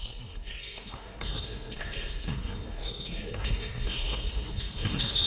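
Basketball shoes squeaking on a wooden gym floor in quick short chirps during play, with a basketball bouncing and thudding, in a large hall.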